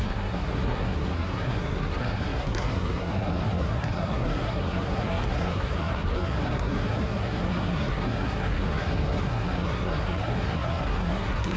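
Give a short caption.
Motorcycle riding along the road: a steady engine hum under wind and road noise on the camera's microphone.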